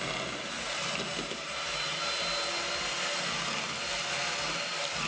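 Electric hand mixer running steadily, its beaters whipping cold cream in a bowl toward the stiff chantilly stage.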